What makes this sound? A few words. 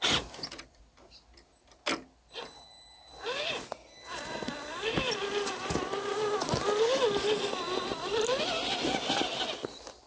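RC car motor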